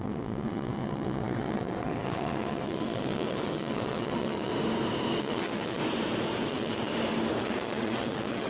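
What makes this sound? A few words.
subway train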